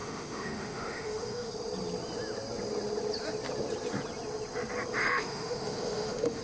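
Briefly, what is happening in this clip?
Steady, shrill chorus of insects buzzing on several high tones.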